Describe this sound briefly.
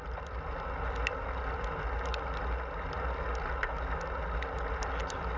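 Wind buffeting the microphone of a handlebar-mounted camera on a moving bicycle, a steady heavy rumble, with tyre noise on asphalt and scattered small clicks.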